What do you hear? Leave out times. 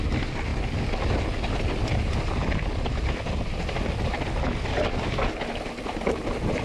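Wind buffeting the microphone of a riding mountain bike, over the rush of tyres on a wet, muddy trail and the rattle of the hardtail frame and drivetrain over rough ground.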